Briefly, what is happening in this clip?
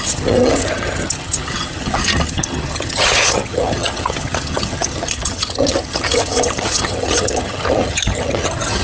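A person chewing while mixing rice with mutton curry and chickpea curry by hand, close to the microphone, with many small wet clicks and smacks and soft low thumps.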